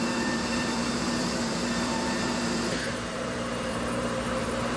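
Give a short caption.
Thermwood Model 90 CNC router running, its spindle cutting low-density foam with a long, thin bit.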